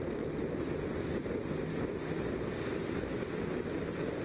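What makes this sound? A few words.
RC airplane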